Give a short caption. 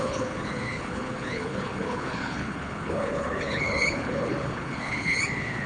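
Several birds calling: short high chirps that glide sharply in pitch, repeated in quick pairs and runs, with a few lower, coarser calls now and then.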